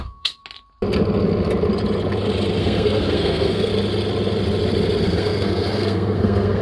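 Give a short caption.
Hand saw cutting through a block of zebrawood held in a vise, with quick back-and-forth strokes and a few brief breaks.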